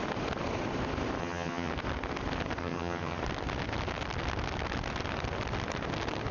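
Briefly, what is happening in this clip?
Steady wind noise over the microphone of a motorcycle riding at road speed, with the bike's engine running beneath it.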